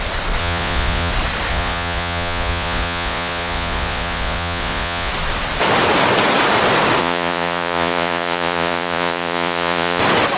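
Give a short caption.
A rocky mountain river rushing over rapids, a steady hiss of flowing water.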